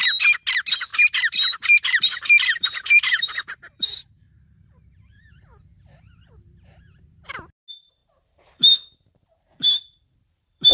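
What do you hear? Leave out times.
Irani teetar partridges calling.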